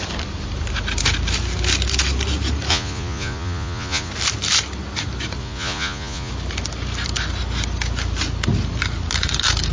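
Scattered short scraping and crackling sounds of vegetables being peeled and handled with a knife, with louder clusters a couple of times and near the end.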